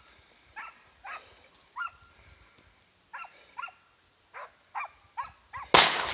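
Hunting dogs chasing a wild boar, giving short, faint, irregular barks and yelps. About five and a half seconds in, a single loud gunshot cracks out and echoes away.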